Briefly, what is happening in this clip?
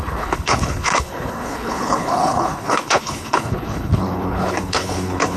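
Skateboard wheels rolling over rough asphalt, with several sharp clacks of the tail popping and the board landing.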